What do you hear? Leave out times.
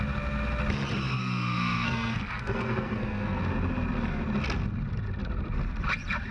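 RC race car heard from a camera mounted on it, running fast on asphalt: a steady motor and road noise whose pitch falls and rises with speed.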